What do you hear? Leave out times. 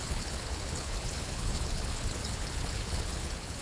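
Shallow creek water running steadily, with splashing as hands work among the stones in the water around a gold sluice box.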